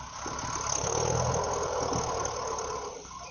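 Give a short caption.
Farm tractor diesel engines labouring as one tractor pulls another out of deep mud.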